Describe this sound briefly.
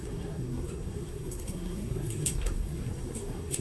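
Cabin rumble of an Airbus A330-900neo rolling on its landing gear as it slows and turns off the runway after touchdown: a steady low rumble with occasional light knocks and rattles.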